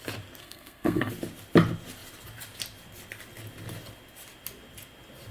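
A stack of baseball trading cards being handled: soft clicks and taps of card stock, the sharpest tap a little under two seconds in.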